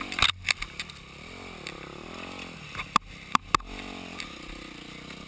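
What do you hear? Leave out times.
Dirt bike engine ridden slowly over a rough trail, its pitch rising and falling as the throttle is worked on and off. Frequent sharp knocks and clatter come in clusters through the ride.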